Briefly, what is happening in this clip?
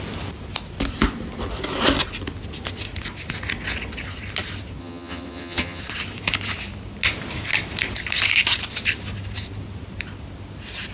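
Hands unpacking phone accessories: sharp clicks and taps of the plastic plug charger and cable, with rustling and tearing of paper wrapping.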